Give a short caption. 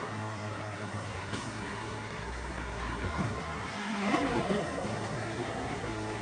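Diesel engine of a Caterpillar 990 wheel loader working, its pitch rising and falling as it revs to lift and dump the loaded bucket.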